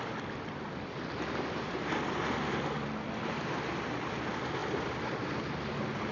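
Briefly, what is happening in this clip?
Choppy river water splashing and wind rushing over the microphone, with a faint low, steady hum from a passing inland cargo barge's engine.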